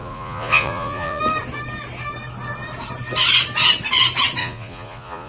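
Chickens in a coop: a rooster crows one long call about half a second in, then there are a few loud, harsh bursts from the flock around the middle.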